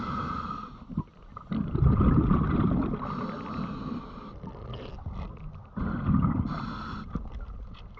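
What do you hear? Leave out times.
A freediver breathing through a snorkel.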